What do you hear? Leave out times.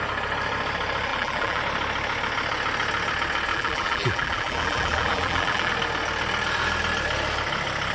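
Farm tractor's engine running steadily with a low hum, working in mud to get a stuck truck out.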